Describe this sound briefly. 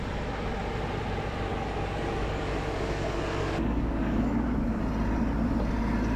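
Diesel engine of a Mahindra compact tractor with a front loader, running steadily while it works dirt. The drone changes abruptly several times as the clips cut.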